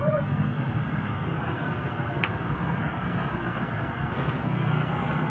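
Hot oil sizzling and crackling steadily as battered vegetable fritters deep-fry in a large wok, with a low steady rumble underneath and one sharp click midway.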